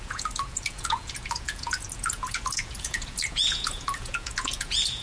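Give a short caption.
Water falling into the stone basin of a Shinto shrine's temizuya (purification fountain): a steady, dense patter of drops and splashes.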